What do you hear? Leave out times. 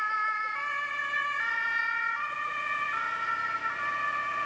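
German two-tone fire-brigade sirens (Martinshorn) on several vehicles driving past.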